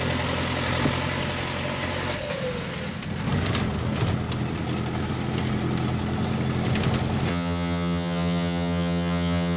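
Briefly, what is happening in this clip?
Avia A75 truck's four-cylinder diesel engine running under way, a steady loud drone heard from inside the cab, blowing through a cracked exhaust.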